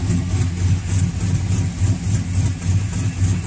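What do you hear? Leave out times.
Chevy Silverado's 5.3 V8, fitted with long-tube headers and a cam, idling with a fast tick that has a little rhythm to it but is not consistent. The owner traces the tick to an exhaust leak at one header primary through paper-like header gaskets, though it sounds a lot like a valve train tick.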